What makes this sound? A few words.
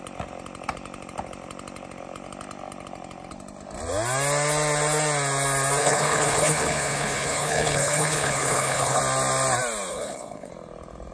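chainsaw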